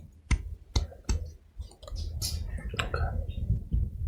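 A few faint, isolated clicks of computer keyboard keys, about five at irregular spacing, with a soft breathy hiss about halfway through.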